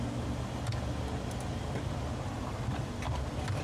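Computer keyboard keystrokes and mouse clicks: about five sharp clicks at irregular intervals, the loudest about a second in, over a steady low hum.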